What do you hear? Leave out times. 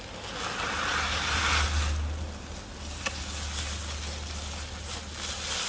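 Soapy, paste-soaked sponges squeezed in rinse water.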